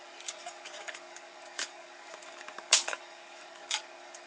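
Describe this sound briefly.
Scattered clicks and cracks of raw crab and prawn shells being scrubbed and pulled apart by hand.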